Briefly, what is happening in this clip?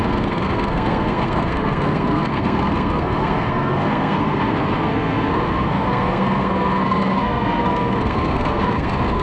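Sprintcar's V8 engine racing, heard on board: loud and steady in level, its pitch wavering up and down with the throttle through the corners, over a dense rush of wind and road noise.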